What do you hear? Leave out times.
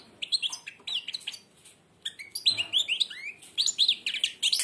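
European goldfinch singing with its beak almost closed.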